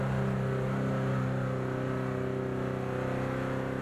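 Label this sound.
car engine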